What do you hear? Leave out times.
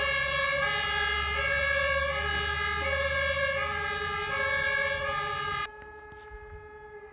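German two-tone emergency horn (Martinshorn) on departing fire-brigade vehicles, alternating evenly between a low and a high note over a steady higher siren tone.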